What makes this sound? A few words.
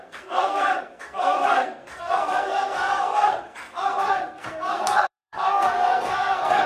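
crowd chant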